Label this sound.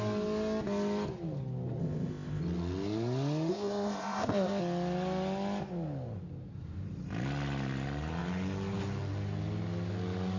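car engine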